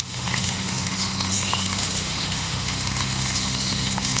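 Water running and pouring, over a steady low hum, with birds chirping now and then.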